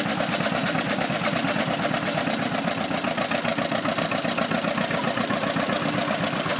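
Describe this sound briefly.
John Deere styled AR tractor's two-cylinder engine running steadily as the tractor is driven slowly.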